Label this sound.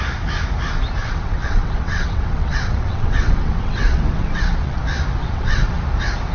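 crow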